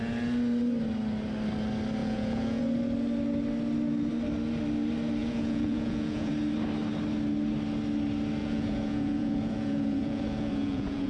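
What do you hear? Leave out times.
Snowmobile engine running at high revs under full throttle, heard from the machine itself.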